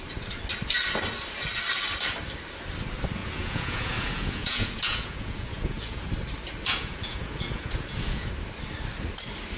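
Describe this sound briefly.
Steel chair-frame tubes knocking and clinking against each other and a steel pan as they are handled and fitted.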